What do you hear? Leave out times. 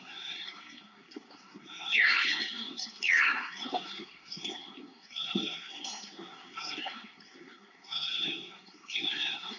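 Birds chirping in short repeated calls.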